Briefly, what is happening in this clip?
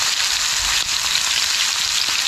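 Seasoned pheasant pieces sizzling in a hot cast iron skillet: a steady frying hiss with faint crackles.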